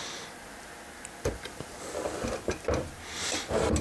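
Screwdriver and carburetor parts being handled on a wooden workbench: a few scattered light knocks and clicks, the loudest about three seconds in and a small cluster near the end.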